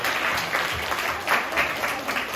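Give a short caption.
Small audience applauding, the clapping thinning out and dying away.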